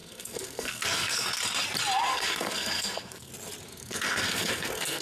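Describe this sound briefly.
BMX bike clattering and scraping on concrete and steel rails: two long bursts of dense metallic clicks and knocks, with quieter stretches between them.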